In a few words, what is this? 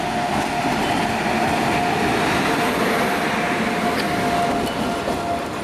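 train horn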